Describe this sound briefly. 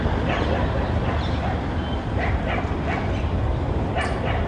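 Outdoor ambience.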